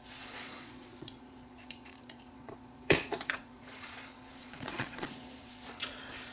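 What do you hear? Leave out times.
Small metal and plastic turntable mechanism parts being handled and fitted by hand: scattered light clicks.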